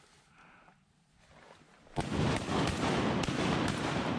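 A volley of shotgun fire from several duck hunters: a first loud shot about one and a half seconds in, then about six more shots over the next three seconds, over a continuous rushing noise.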